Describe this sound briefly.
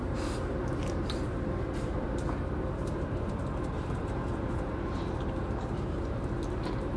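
Steady low machine hum with scattered light clicks and scuffs from dogs moving about a kennel and through its doorway.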